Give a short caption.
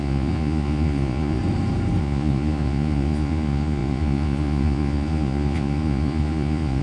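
Steady cabin noise inside a Boeing 747-400 taxiing after landing: a low rumble from the idling engines and air-conditioning, with a thin steady whine over it.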